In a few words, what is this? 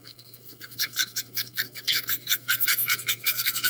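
paintbrush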